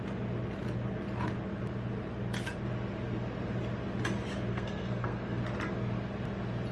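Steady low hum of an ice cream roll machine's refrigerated cold plate, with a handful of light scrapes and taps as a metal spatula is drawn across the frozen ice cream sheet on the plate.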